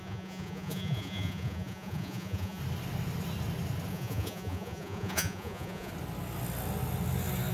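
Steady low rumble, like road traffic or a running engine, with one sharp metallic click about five seconds in from end-cutting pliers working the meter's small metal mechanism.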